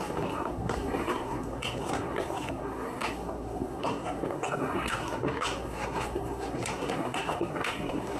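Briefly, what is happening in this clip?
A person biting and chewing fried chicken wings.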